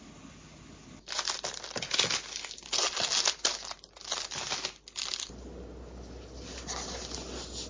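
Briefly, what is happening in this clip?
Packaging crinkling and rustling as it is handled.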